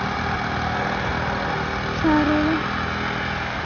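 A machine engine running steadily at a concrete slab pour. About two seconds in there is a brief half-second call.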